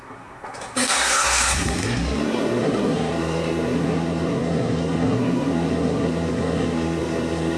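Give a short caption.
Mitsubishi Lancer Evolution IX's turbocharged 4G63 inline-four: a car door shuts.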